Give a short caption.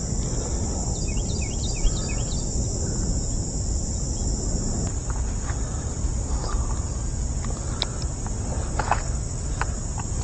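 Steady, high-pitched chorus of insects over a low rumble, broken by a few sharp clicks that are the loudest sounds.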